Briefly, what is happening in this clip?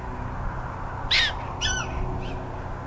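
Black-tailed prairie dog giving its jump-yip display call.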